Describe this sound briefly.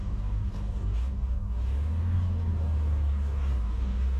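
1955 Chevrolet Bel Air's engine and exhaust heard from inside the cabin, pulling away from a stop.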